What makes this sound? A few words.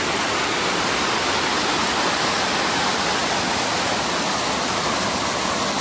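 running water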